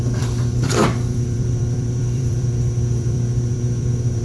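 Steady low hum with one brief knock about a second in.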